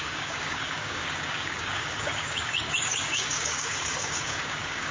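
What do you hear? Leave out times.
Steady rushing background hiss.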